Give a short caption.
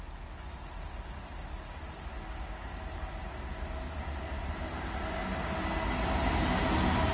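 Freightliner Class 66 diesel locomotive approaching and passing with a train of hopper wagons.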